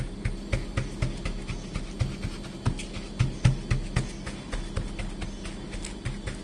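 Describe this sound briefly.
Fingertips pressing and patting semolina harcha dough flat in a frying pan.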